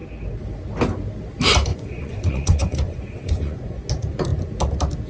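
Typing on a computer keyboard: faint, irregular key clicks as a short phrase is typed, with one louder noise just under one and a half seconds in.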